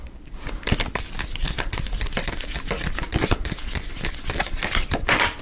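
A deck of round tarot cards being shuffled by hand: rapid, dense snapping and clicking of card stock, with a louder snap near the end.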